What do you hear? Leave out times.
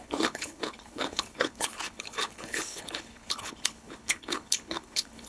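A man chewing a mouthful of soup-soaked dumpling close to a microphone: wet mouth sounds.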